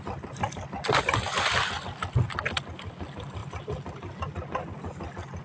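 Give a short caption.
Small fishing boat's engine running steadily.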